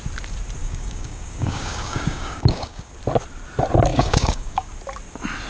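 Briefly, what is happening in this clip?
Shallow creek water sloshing and splashing in irregular bursts as someone wades and moves about in it.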